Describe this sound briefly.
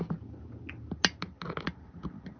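Scattered clicks, taps and short rustles of a phone being handled as its braided charging cable is plugged in.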